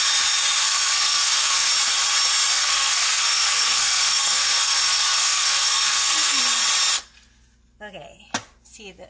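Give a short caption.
Cordless drill with a paddle mixer running at steady high speed, mixing a bucket of liquid ceramic glaze.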